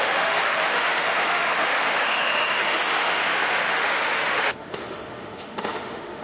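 Tennis stadium crowd applauding and cheering, cut off abruptly about two-thirds of the way through. A quieter stretch follows, with a few sharp hits that sound like a racket striking the ball.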